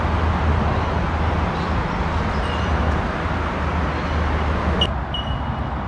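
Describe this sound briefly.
Steady rumble of road traffic crossing a nearby bridge, with a few short high bird chirps.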